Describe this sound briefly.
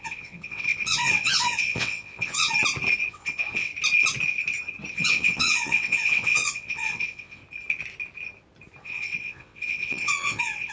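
A cocker spaniel chewing a squeaky rubber toy, setting off runs of rapid high squeaks with short gaps between them.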